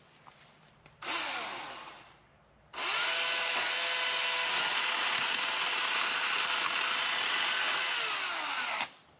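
Husqvarna Power Axe 350i battery chainsaw: a short burst of throttle about a second in that winds down, then run at steady full speed for about six seconds while cutting into a tree trunk, its whine falling away as the trigger is released near the end.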